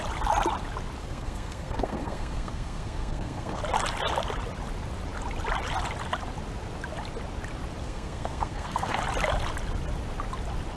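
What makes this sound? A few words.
sea waves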